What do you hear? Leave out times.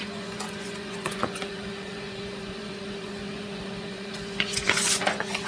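Sheets of cardstock and paper rustling and tapping as they are lifted and shifted on a cutting mat, in two short bursts, over a faint steady electrical hum.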